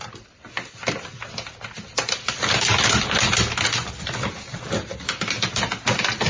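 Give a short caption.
Basset hound rummaging with its nose in a bag on a low shelf.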